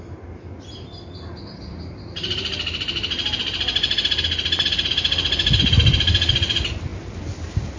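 An animal's rapid, high-pitched trill, getting louder, starts about two seconds in and stops abruptly about a second and a half before the end; a fainter, higher pulsing call comes before it. Low rumbling thumps sound under the trill near the middle.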